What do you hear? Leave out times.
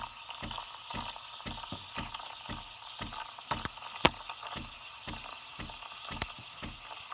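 Breville Barista Express steam wand hissing steadily in a stainless steel pitcher of milk as the milk is steamed and textured for latte art.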